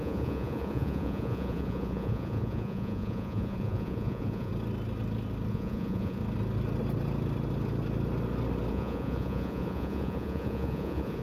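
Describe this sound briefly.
Sugarcane juice crusher machine running with a steady mechanical hum while cane is fed through its rollers.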